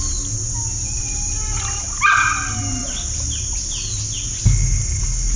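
Rural outdoor ambience: birds giving short, falling chirps over a steady high insect drone. There is one louder animal call about two seconds in, and a low rumble starts near the end.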